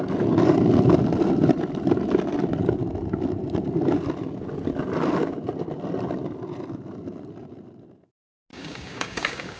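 Skateboard wheels rolling over pavement, heard close to the wheel: a steady, noisy rumble that slowly fades away and then cuts out. Near the end, a few sharp clacks of a skateboard on a handrail.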